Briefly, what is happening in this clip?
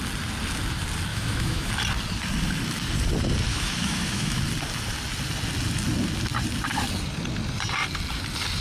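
Bacon sizzling in a stainless steel frying pan with a little added oil, crackling steadily, with occasional clicks of a metal fork turning the rashers against the pan.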